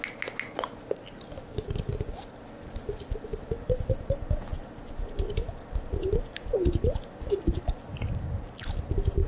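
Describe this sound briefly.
Close-miked wet mouth sounds from a man's mouth.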